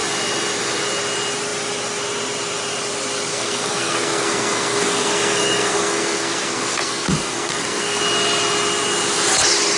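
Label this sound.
vacuum cleaner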